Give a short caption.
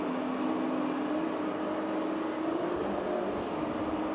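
Radio-controlled model dump trucks driving, their small drive motors and gearboxes giving a thin whine that rises and falls slowly with speed, over a steady wash of hall noise.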